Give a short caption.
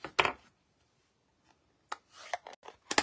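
Plastic craft supplies handled on a desk: a clear acrylic stamp block lifted off card stock and a plastic ink pad picked up, giving several sharp clacks with some rubbing between.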